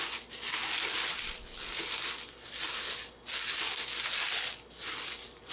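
A thin plastic bag crinkling as it is pulled and worked off a clear acrylic display case. The rustling comes in irregular spells broken by brief pauses.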